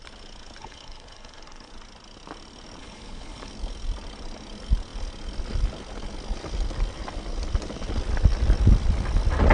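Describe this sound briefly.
Mountain bike rolling fast over loose, rocky dirt singletrack: tyres crunching and the bike rattling over a low rumble that grows louder as speed builds. There are sharp knocks as the wheels hit rocks.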